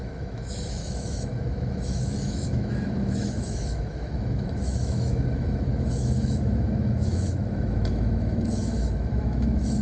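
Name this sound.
spray can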